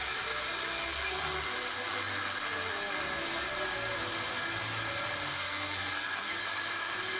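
Angle grinder with a thin cutting disc cutting a groove into a steel railroad spike, running steadily under load with a high whine and a grinding hiss.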